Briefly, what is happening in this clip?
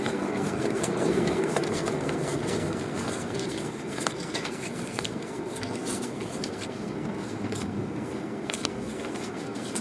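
Baseball cards being thumbed through one at a time by hand: an irregular run of light clicks and scrapes as card stock slides over card stock, over a steady low background hum.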